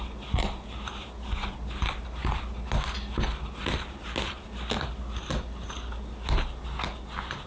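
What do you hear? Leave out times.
Plastic dough scraper chopping cold butter into flour and cocoa in a glass bowl.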